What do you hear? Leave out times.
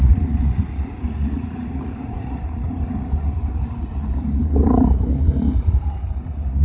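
Small outboard motor running on a catamaran boat as it moves away, its sound fading, under heavy wind rumbling on the microphone in irregular gusts.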